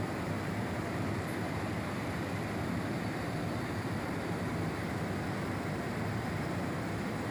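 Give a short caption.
Loud, steady industrial noise of a steel-plant melt shop as a crane-held ladle pours molten metal into a furnace. It is an even, dense rush with no distinct knocks or tones.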